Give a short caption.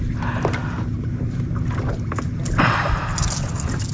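Steady low hum of a fishing boat's motor.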